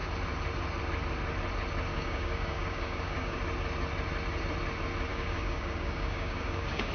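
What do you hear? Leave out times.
Steady low machine hum with a few constant tones in it, like a running fan or air-conditioning unit.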